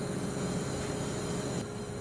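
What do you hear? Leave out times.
Steady mechanical hum and hiss aboard the steamboat.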